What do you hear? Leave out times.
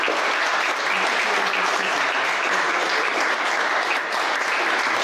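Congregation applauding: many people clapping at a steady level.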